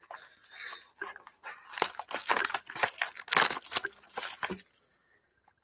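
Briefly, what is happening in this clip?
Panini Absolute basketball card packs being torn open and their wrappers crinkled, in irregular bursts of ripping and rustling with short pauses.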